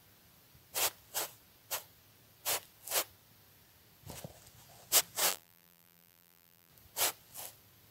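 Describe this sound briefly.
Pen strokes scratching on paper.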